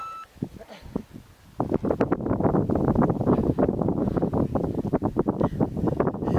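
A workout interval timer gives a single beep of under a second, signalling the start of a 40-second sprint interval. From about one and a half seconds in, gusty wind buffets the microphone steadily.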